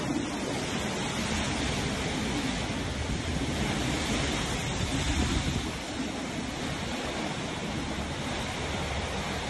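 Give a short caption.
Storm wind and heavy wind-driven rain under a metal carport roof, a steady loud rush of noise.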